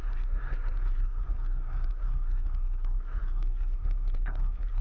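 1999 Subaru Forester driving over a loose dirt and stone track, heard from a camera mounted on its roof: a steady low rumble of engine, tyres and wind. A short squeak about four and a half seconds in.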